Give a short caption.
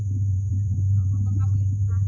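Cabin noise of an ATR 72 turboprop airliner beside the propeller just after takeoff: a loud, steady low propeller drone with a thin, steady high whine over it.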